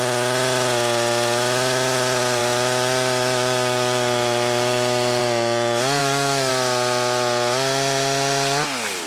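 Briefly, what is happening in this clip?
Small two-stroke top-handle chainsaw, a cheap Stihl clone, held at full throttle while it cuts through a log.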